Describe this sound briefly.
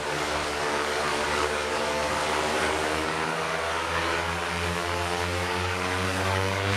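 Twin-engine turboprop aircraft running its engines with a steady propeller drone.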